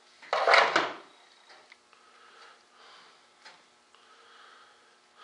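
Short clatter of a pair of scissors set down on a work table about half a second in, followed by faint handling sounds.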